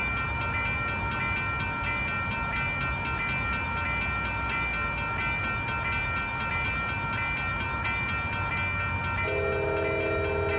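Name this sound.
crossing bell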